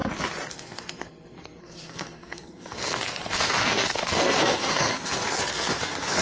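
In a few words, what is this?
plastic bag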